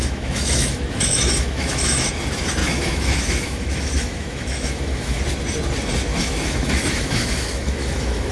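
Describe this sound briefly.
Freight cars of a CSX train (boxcars, gondolas and covered hoppers) rolling past close by: a steady low rumble.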